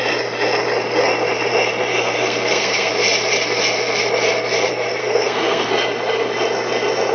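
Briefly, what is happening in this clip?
Belt-driven electric wet grinder running while the steel bit of a Plumb Permabond axe is ground against its stone wheel: a steady scraping rasp over the motor's low hum.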